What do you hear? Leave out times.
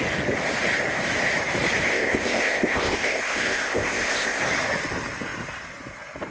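LNER Azuma high-speed train passing along the platform.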